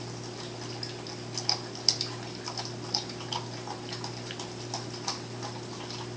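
An American Staffordshire Terrier licking and gnawing at a whole raw turkey: irregular clicks and smacks of her tongue and teeth on the carcass, the loudest about one and a half seconds in, over a faint steady hum.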